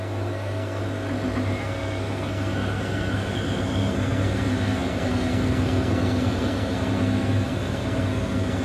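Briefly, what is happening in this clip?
Miele Softtronic W 435 front-loading washing machine on a Delicates wash, its drum motor humming steadily as the drum turns the sudsy load, with a few faint ticks.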